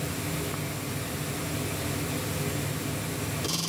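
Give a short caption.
Chevy 383 small-block stroker V8 with a Weiand tunnel-ram intake and two four-barrel carburetors, running on an engine dyno.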